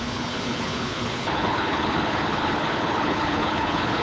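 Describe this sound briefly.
Steady engine and wind noise inside a C-17 Globemaster III at its open door.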